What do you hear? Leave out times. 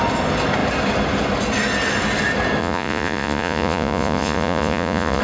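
Freight train led by two diesel locomotives rolling through a grade crossing, getting steadily louder as the engines come by. It turns into the rattle and clatter of the cars passing close. The crossing bell is ringing in regular dings throughout.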